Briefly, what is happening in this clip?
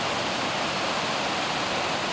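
Water pouring over a concrete dam spillway and the weir below it, a loud, steady rush of falling and churning water.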